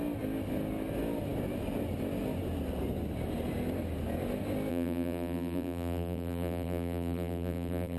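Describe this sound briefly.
Can-Am Renegade ATV engine under way, revving up and down as the throttle is opened and eased off, its pitch climbing again and again.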